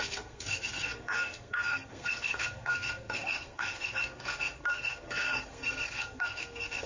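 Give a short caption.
Stone pestle grinding garlic and spices into a paste on a flat stone mortar (cobek and ulekan).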